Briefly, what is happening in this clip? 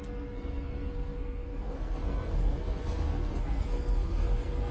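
Steady low rumble of a sleeper carriage running on the rails, heard from inside the compartment, with a faint steady hum.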